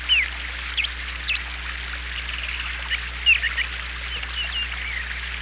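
Birds chirping: a scattered string of short, quick chirps, some falling in pitch and some high and twittering, heard faintly over a steady soft hiss and low hum.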